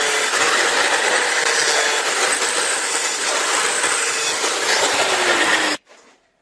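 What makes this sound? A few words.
angle grinder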